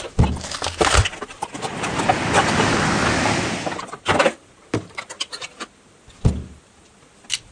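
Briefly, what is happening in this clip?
Small plastic toy vehicles and their cardboard packaging being handled and set down: scattered clicks, knocks and rattles.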